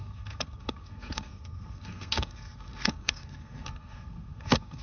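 Large flat hoof-trimming blade paring horn from a donkey's hoof, about eight sharp crisp cuts, the loudest about four and a half seconds in.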